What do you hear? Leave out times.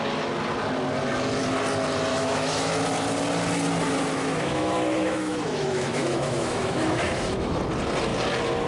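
Several IMCA Stock Car V8 engines racing at once. Their overlapping engine notes rise and fall as the cars accelerate and back off through the turns, with no break in the sound.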